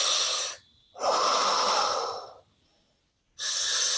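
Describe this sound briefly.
A woman breathing long and deep through her mouth, the air passing through the gap between her thumbs pressed to her lips, with a complete inhale and complete exhale each time.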